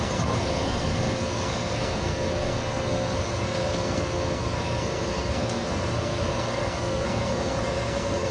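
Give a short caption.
Metal lathe running with a steady hum while cutting a shaft to length.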